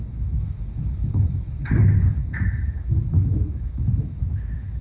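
Steel fencing sparring: fencers' footwork thudding and shuffling on a wooden hall floor, with two sharp sounds a little over one and a half seconds in and just under two and a half seconds in, the first the loudest.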